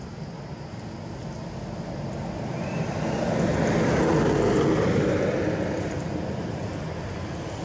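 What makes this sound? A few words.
road traffic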